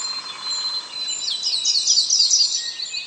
Pre Dawn Perch Lake
Pre Dawn Morning Chorus recording, May 2nd 2010, Length 1 minute (sample) Fostex FR2LE Rode NT4 Mic with blimp.